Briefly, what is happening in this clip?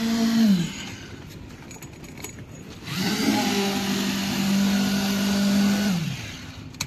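Concrete needle vibrator compacting fresh concrete, its motor humming steadily.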